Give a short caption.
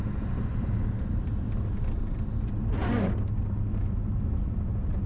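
1997 Ford F-350's 7.3-litre Power Stroke turbo diesel running while the truck is driven, heard from inside the cab as a steady low drone.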